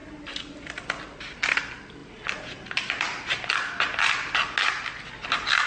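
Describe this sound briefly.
Seafood shell being cracked and broken apart: a run of irregular crisp crunches and snaps.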